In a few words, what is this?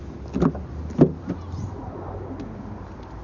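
car door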